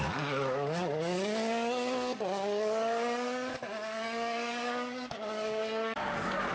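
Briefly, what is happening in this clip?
Rally car engines accelerating hard out of a corner, the pitch climbing and dropping sharply at each upshift: about four quick upshifts, a short crackle.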